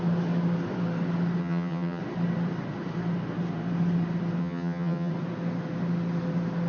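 Toronto Rocket subway train heard from inside the car as it slows into a station: a steady low hum over the noise of the train running on the track.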